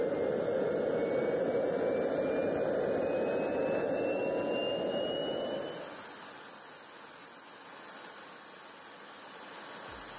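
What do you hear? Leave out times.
Small hobby turbojet engine of about 50 pounds of thrust running on a test stand.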